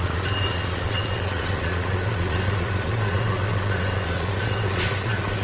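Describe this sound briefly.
BNSF diesel freight locomotives pulling away slowly from a stop and passing close by, their engines working under load in a loud, steady deep drone.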